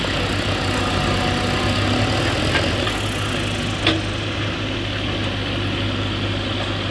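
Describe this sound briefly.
JCB 3DX backhoe loader's diesel engine running steadily as it digs, its note shifting a couple of times under load, with a tractor's diesel running nearby.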